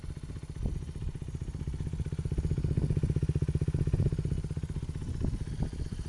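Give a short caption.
Honda R&P CY50 minibike's 49cc four-stroke single running through a one-off exhaust (stock header pipe joined to a stainless slip-on silencer).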